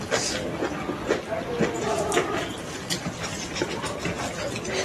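Close-miked eating sounds: chewing and small wet mouth clicks and smacks, with fingers mixing rice and smoked pork intestine on a plate, in many short irregular clicks.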